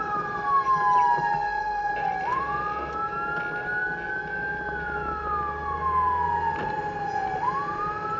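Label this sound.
siren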